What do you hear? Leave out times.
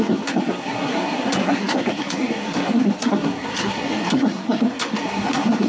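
KiHa 47 diesel railcar running, heard at the gangway between cars.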